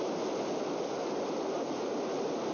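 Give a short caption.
Whitewater river rapids rushing, a loud steady wash of churning water with no let-up.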